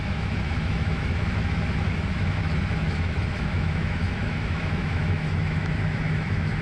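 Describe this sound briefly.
Tecnam P2002 Sierra's Rotax 912 flat-four engine and propeller droning, heard inside the cockpit.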